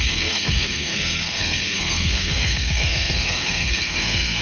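Freehub of a road bike's rear wheel freewheeling after a hand spin, its pawls clicking so fast they blur into a steady, loud buzz.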